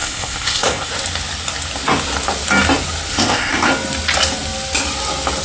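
Whole potatoes sizzling as they fry in hot oil in a kadai, with a steel spatula scraping and knocking against the metal pan as they are turned, a sharp click or scrape about every second.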